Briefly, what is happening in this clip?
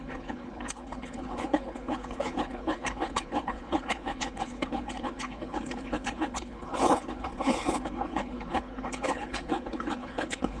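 A person eating stewed pork ribs with glass noodles and rice close to the microphone: steady chewing and many small wet mouth clicks, with chopsticks clicking on the bowl and plate.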